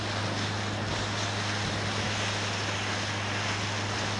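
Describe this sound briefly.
Motorboat engine running at a steady speed, a continuous low hum, with wind noise on the microphone and the rush of water.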